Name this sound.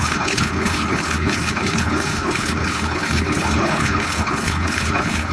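laser engraver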